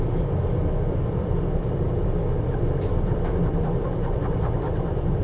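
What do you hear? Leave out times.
Steady low machine hum from the repair bench.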